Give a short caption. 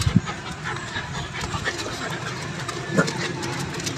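Two dogs playfighting on a concrete lane.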